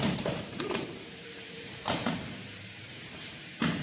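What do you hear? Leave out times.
Sharp thuds and slaps from a Shorinji Kempo pair demonstration.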